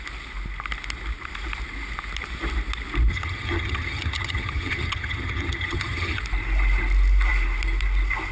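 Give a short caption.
Sailboat under sail.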